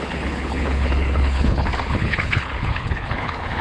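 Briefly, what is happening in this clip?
Wind buffeting a moving microphone, with steady vehicle and road noise underneath.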